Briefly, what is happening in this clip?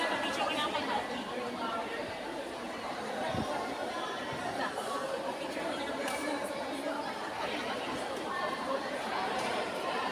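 Crowd of spectators chattering in a large indoor hall, many overlapping voices with a few sharp taps among them.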